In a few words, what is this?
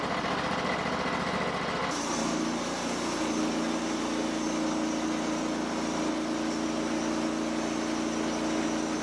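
sawmill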